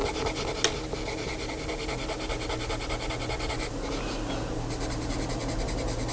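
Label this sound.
coloured pencil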